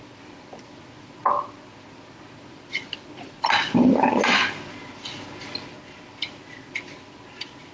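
Crockery and utensils handled on a kitchen bench: a single clink about a second in, a short burst of clatter and scraping around three and a half seconds in, then faint light taps.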